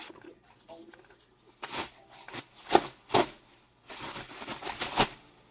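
Off-camera rustling and handling noises, likely packaging or paper being handled: a few short separate bursts around two and three seconds in, then a denser run of rustling near the end.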